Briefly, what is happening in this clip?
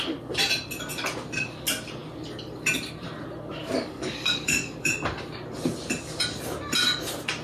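Forks and spoons clicking and scraping against plates as several people eat at a table, in irregular light taps, with soft chewing in between.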